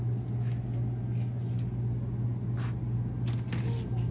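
Indoor shop background: a steady low hum with a few faint clicks and rustles about three seconds in.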